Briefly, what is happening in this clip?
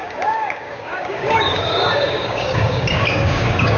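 Basketballs bouncing on a hardwood gym floor amid a steady babble of many voices, echoing in a large hall.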